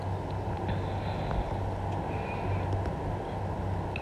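Steady low background hum with a few faint light taps as a marker and ruler are worked against paper pattern sheets on a table.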